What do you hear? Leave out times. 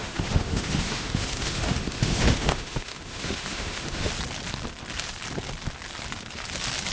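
Wind and rain on a tent.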